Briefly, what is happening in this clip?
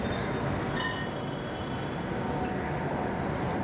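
Air India Boeing 787-8's GEnx turbofans at climb power, a loud steady jet roar with a faint whine that sinks slightly in pitch, as the airliner climbs out overhead just after takeoff.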